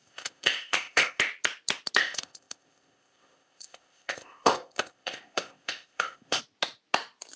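Scattered applause, each hand clap heard separately: a quick run of claps for about two seconds, a pause of about a second, then slower, evenly spaced claps about three a second.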